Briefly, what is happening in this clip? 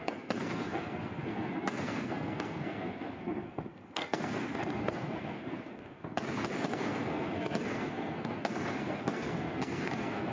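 Fireworks display: aerial shells bursting one after another in quick succession, sharp bangs over a continuous crackle, with a few brief lulls.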